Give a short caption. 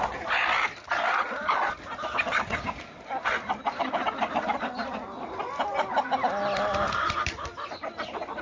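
Domestic chickens clucking and calling.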